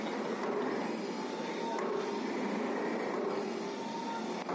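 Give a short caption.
Buffet paper sheet making machine running.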